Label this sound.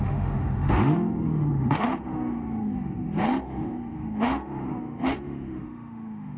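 car exhaust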